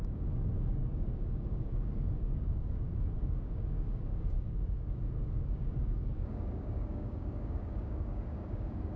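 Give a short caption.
Steady low road and engine rumble inside a moving car's cabin.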